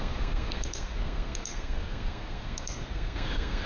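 Computer mouse button clicking: three faint, sharp clicks about a second apart, each a quick double snap of press and release.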